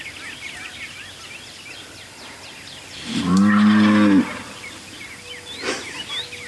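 A cow moos once, a single call about a second long starting halfway through.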